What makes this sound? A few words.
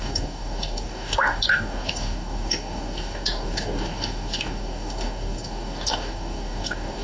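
beaker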